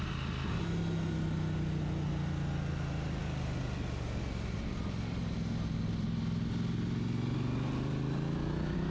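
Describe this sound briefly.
Triumph Street Twin's 900 cc parallel-twin engine running as the motorcycle is ridden, heard from on the bike.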